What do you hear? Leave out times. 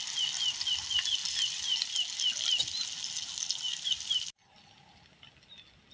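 Batter-coated pandan leaves frying in hot oil.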